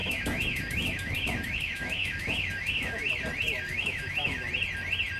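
Level crossing audible warning sounding a continuous warbling yodel that rises and falls about three times a second, with the low running noise and wheel knocks of a passing Class 67 diesel locomotive underneath.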